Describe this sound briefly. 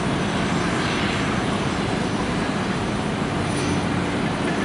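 Jet airliner engines running steadily with a constant low hum.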